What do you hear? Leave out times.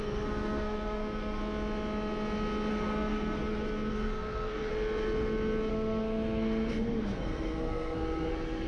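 B-Spec race car's small four-cylinder engine pulling under load.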